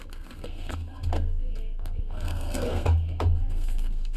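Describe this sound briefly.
Silver foil wrapper crinkling and rustling as a trading card is unwrapped by hand, in scattered short rustles with a few sharp clicks.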